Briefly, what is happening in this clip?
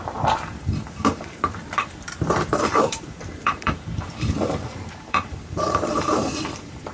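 Long wooden stick stirring a white mixture in a metal cooking pot, swishing through it and knocking and scraping against the pot's sides at irregular intervals.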